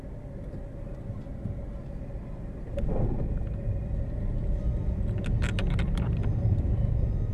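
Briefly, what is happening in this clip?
Steady low rumble of road traffic and vehicle engines, heard from a moving vehicle, with a faint steady engine tone.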